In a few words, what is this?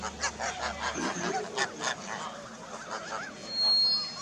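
goose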